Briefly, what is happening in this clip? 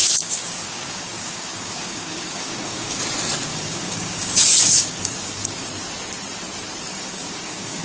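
Hobby knife blade drawn through paper along a steel ruler.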